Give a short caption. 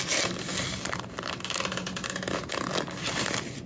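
Thin clear plastic sleeve crinkling and rustling in the hands as it is worked open around a plastic tail comb, in irregular crackles.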